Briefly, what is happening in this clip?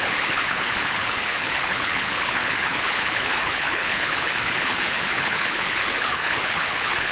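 Shallow mountain river running over stones: a steady, even rush of flowing water.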